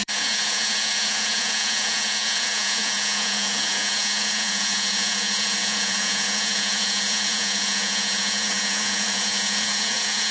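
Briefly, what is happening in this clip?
Spindle motor of a homemade CNC router running steadily at high speed while its bit mills a bearing housing out of foam: an even, continuous machine whine.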